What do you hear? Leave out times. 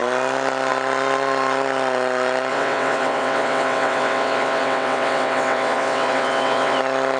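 Portable fire pump engine running hard under load, pumping water through the attack hoses.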